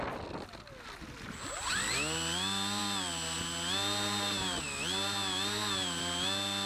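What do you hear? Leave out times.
Water and air rushing past an RC seaplane's hull as it slides across a pond.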